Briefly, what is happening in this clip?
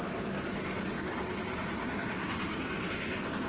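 Steam locomotive working a train, its exhaust beating in slow, uneven chuffs over the steady noise of the moving train.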